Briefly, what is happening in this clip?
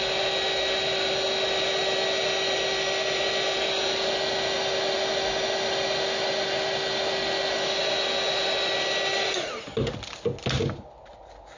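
Craft heat tool (embossing heat gun) switched on.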